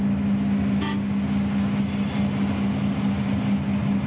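Truck's diesel engine running at cruising speed, heard from inside the cab as a steady low drone over road noise, with a brief higher blip about a second in.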